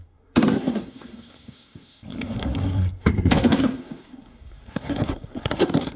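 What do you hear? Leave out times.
A run of bottles and jars dropped from a height smashing on a board and paving.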